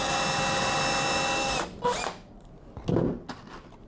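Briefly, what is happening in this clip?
Cordless drill/driver fixing a stair tread to its support block.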